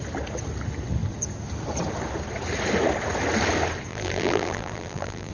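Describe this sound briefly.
Small sea waves washing in and out over a pebble beach.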